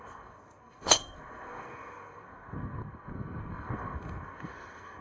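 A golf driver striking a teed ball: one sharp metallic crack with a short ringing ping, a little under a second in.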